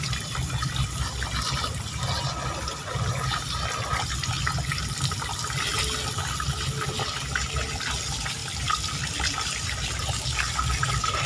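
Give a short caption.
Water from a garden hose spraying steadily onto a bonsai's exposed root ball and splashing through the roots as the soil is washed off them.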